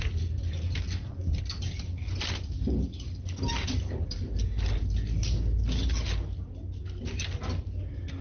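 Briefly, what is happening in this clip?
Clear plastic clothes hangers being slid along a metal clothing rack, clicking and clacking against each other and the rail in irregular runs.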